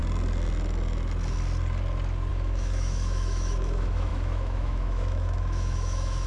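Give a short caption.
Boat motor running steadily, a constant low drone, while a fish is being fought on the rod.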